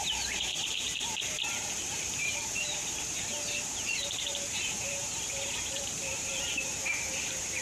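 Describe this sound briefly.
Morning bird chorus: many birds chirping with short rapid trills, over a steady high-pitched insect drone.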